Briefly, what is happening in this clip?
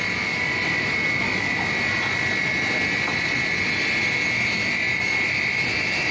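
Automatic glass loading and cutting machine running: a steady machinery hum with a constant high-pitched whine that does not change.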